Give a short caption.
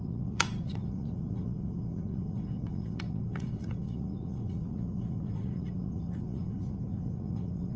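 Scattered plastic clicks and ticks of a black mini tripod being handled, its grip and legs worked and snapped.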